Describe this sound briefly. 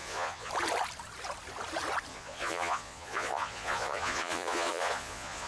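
Water sloshing and bubbling, with irregular small splashes and gurgles.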